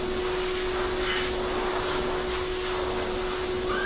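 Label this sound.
electric motor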